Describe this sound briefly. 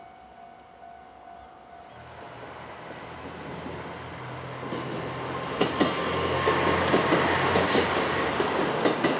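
A JR KiHa 189-series diesel limited-express train (Hamakaze) passing through a level crossing.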